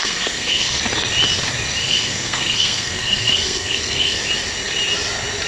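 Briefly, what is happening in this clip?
Outdoor field ambience of insects calling, a steady high-pitched buzz with a repeating chirp over it, and scattered bird chirps, with a few faint taps.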